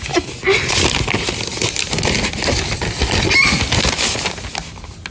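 Rustling and crinkling of a lined notebook-paper note being handled by hand, starting about a second in and dying away near the end.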